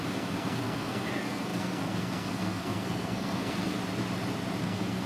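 Fire engine's diesel engine running with a steady, even drone and a low hum.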